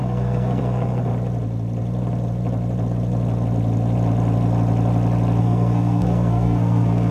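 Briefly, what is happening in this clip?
Lamborghini Huracán's V10 engine cold-starting.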